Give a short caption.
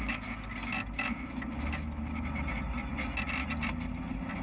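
Off-road vehicle's engine running as it drives a dirt trail, the engine note rising and falling with the throttle. Frequent short knocks and rattles run over it.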